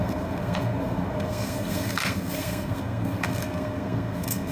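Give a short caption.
Scattered plastic clicks and knocks of a Kodak KB-10 35mm point-and-shoot camera being handled and set down on a cutting mat.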